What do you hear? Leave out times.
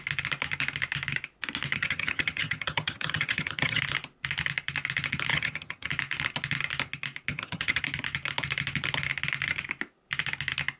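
FancyTech Origin 65A mechanical keyboard with Krytox-lubed Geon Black switches, a gasket-mounted POM plate, foam dampening and ABS keycaps, typed on fast and continuously. The key presses blur into a dense run of clicks and clacks, broken by a few brief pauses.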